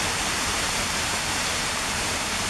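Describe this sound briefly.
Water trickling and splashing down a wall of stacked river pebbles in a decorative wall fountain, a steady even rush.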